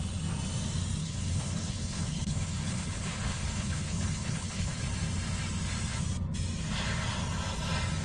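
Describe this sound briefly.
Airbrush spraying paint with a steady hiss over the constant low hum of a spray booth's extraction fan.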